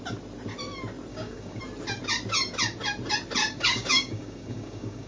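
A small animal's call: a quick run of about nine high, squeaky chirps, about four a second, starting a little after one and a half seconds in, with a few fainter chirps before it.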